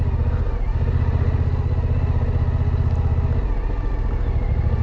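Suzuki V-Strom motorcycle engine running at low speed on a muddy dirt road, heard from the rider's seat; the engine note drops slightly a little past halfway.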